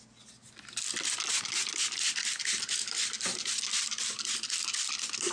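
A cloth rubbed quickly back and forth over the faces of curly redwood boards, a dense scuffing wipe that starts about half a second in and stops just before the end.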